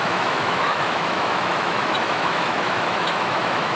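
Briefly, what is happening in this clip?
Loud steady rushing hiss that stays even throughout, with a couple of faint ticks.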